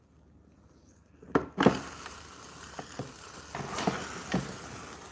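Two sharp knocks about one and a half seconds in, then beaten egg with cheese and turkey bacon sizzling steadily on the hot plates of a waffle maker, with a few small pops.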